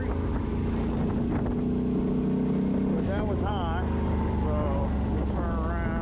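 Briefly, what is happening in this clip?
Can-Am Outlander 850 XMR's Rotax V-twin running flat out in high range on its stock CVT clutching at about 65 mph, with wind rushing over the microphone.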